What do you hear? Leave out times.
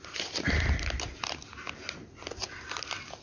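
Thin plastic bag crinkling and crackling in scattered small bursts as it is handled and opened by hand.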